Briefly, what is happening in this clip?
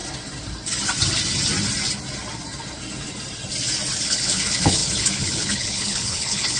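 Running and poured water splashing in a bathtub as a dog is rinsed down.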